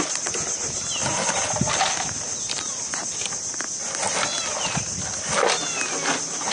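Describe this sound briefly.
Seaweed being stripped off a cultivation rope pulled through a small hole in a wooden post: irregular rustling and tearing strokes as clumps rip off and fall, some much louder than the rest. A steady high hiss runs underneath throughout.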